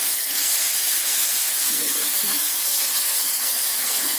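Milk sizzling with a steady hiss as it hits a hot pan of ghee-fried vermicelli and is stirred in.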